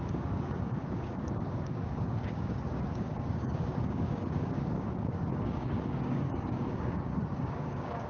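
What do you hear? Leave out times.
City street traffic.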